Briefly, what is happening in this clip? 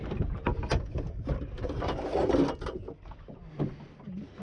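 Metal knocks and rattles as a pole is pulled from the rack along a small boat's inside hull and handled against the gunwale.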